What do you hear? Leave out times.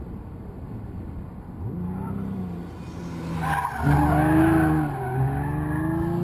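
Autocross car running the course past the microphone, its engine revving up and down as it works through the cones, with tyres squealing.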